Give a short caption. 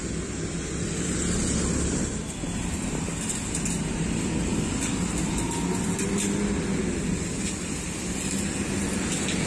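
Street traffic: motorcycles and cars running past steadily.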